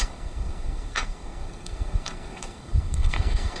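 Scissors snipping through kraft cardstock: two sharp snips about a second apart, then a few fainter clicks and paper rustling as the card is handled.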